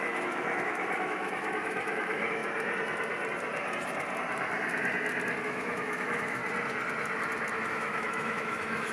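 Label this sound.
model train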